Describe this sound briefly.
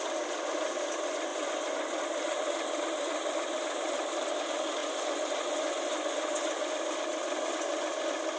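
Sonalika tractor engine driving a thresher, running steadily as dried chickpea plants are fed through. The engine and the thresher's drum and sieves make a continuous mechanical noise that does not let up.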